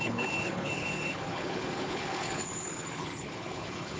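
Engine of an old military jeep running as it drives up and slows at the curb, with a few short, high beeps in the first second or so.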